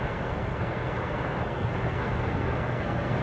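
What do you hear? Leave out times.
Siemens ER20CF Eurorunner diesel locomotive hauling a freight train on its approach: a steady low engine drone that slowly grows louder as it nears.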